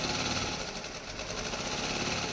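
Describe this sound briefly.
Domestic sewing machine running fast, its needle and mechanism rattling as it stitches a tassel fringe onto fabric. The running swells and eases several times.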